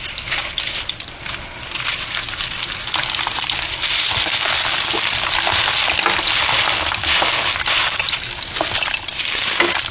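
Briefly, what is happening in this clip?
Brittle blocks of pressed powder crunching and crumbling as they are crushed.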